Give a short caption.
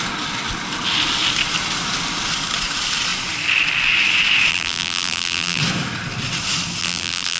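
Skis scraping and carving over hard-packed, tracked piste snow: a continuous hissing scrape that swells and fades with each turn.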